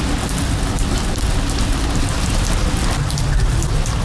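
Steady rain falling on the paving and plants: an even hiss broken by many sharp taps of close drops.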